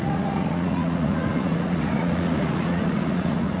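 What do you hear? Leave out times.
Road traffic queuing and creeping past.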